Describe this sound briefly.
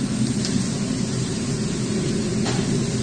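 Commercial wok burner running at full flame with a steady low roar, under the sizzle and bubbling of mapo tofu sauce reducing with silken tofu in the wok. A few light clicks of a metal ladle against the wok.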